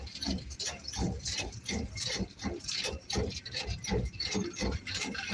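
Hand tools working loose gravel chippings on a road: brooms and rakes scrape and clink over the stones in short, irregular strokes, about two or three a second.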